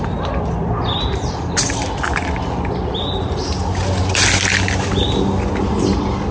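A bird repeating a short, high chirp about every two seconds over faint outdoor rumble. About four and a half seconds in comes a sharp rustle and snap of leaves and stem as an orange is pulled from the tree.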